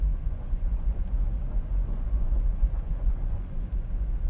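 Steady low rumble of a car in motion, heard from inside the cabin: engine and road noise.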